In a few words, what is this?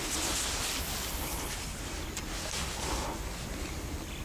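rustling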